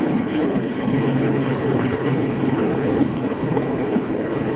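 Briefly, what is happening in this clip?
NS Koploper electric intercity train pulling out and running past the platform.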